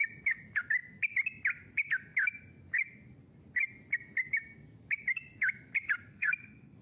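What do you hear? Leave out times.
Yellow-vented bulbul (trucukan) singing in long, rapid runs of quick whistled chattering notes.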